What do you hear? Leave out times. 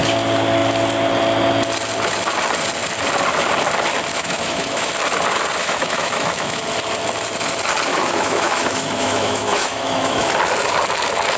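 Upright vacuum cleaner running as it sucks up a pile of small, hard debris from carpet, with a dense crackling and rattling of pieces striking the nozzle and rushing up the hose.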